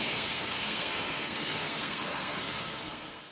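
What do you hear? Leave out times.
Belt grinder running with a steel blade held against the abrasive belt, grinding a flat Scandi bevel: a steady, high hiss of belt on steel over the motor.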